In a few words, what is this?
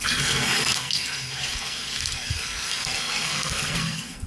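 plastic pouches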